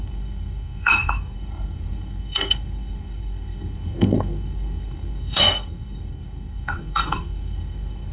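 Small glass bowls clinking against a cut-glass serving plate as they are lifted and set down: a handful of separate light clinks, with one duller knock midway and the loudest clink about five and a half seconds in.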